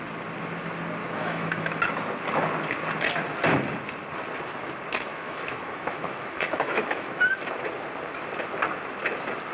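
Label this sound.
car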